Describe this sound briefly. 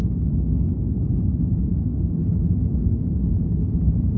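Cabin noise of an Airbus A330 taking off: a loud, steady low rumble of the engines at takeoff thrust, running on unchanged through the takeoff roll, liftoff and initial climb.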